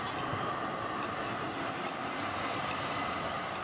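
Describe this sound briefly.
Narrow-gauge Bogestra tram railcar (M type) running on the track, a steady rolling rumble of wheels on rails.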